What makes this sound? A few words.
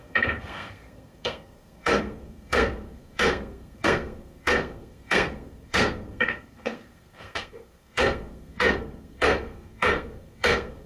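hammer on anvil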